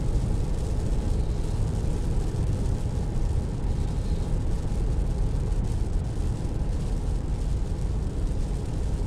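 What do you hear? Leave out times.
Steady road noise heard inside a moving car's cabin: engine and tyres running on a wet road.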